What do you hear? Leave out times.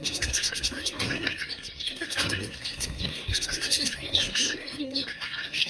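Canaries singing, a continuous chorus of high trills and chirps, with other small finches calling among them. Short low calls recur underneath, and there are a couple of low thumps.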